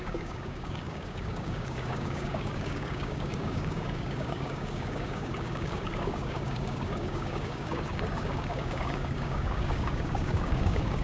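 Water trickling and lapping along the hull of a Phoenix bass boat moving slowly across calm water, over a low steady motor hum. The water and motor noise grow louder near the end.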